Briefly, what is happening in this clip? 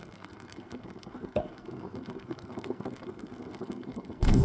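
Wood fire crackling and popping in a wood-burning stove's firebox, with burnt waffles burning on the logs as fuel.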